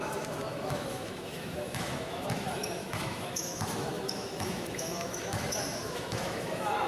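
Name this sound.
buzzer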